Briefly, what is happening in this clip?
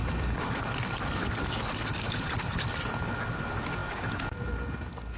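Duck and yam stew bubbling and sizzling in a stainless steel pan.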